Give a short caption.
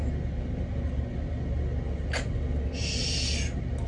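Steady low room hum.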